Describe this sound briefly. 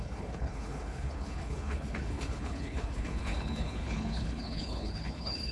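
Lancaster & Chester diesel locomotive running with a steady low drone as it pulls a few covered hopper cars slowly along the track. Thin, high-pitched squeals from the steel wheels on the rails come and go.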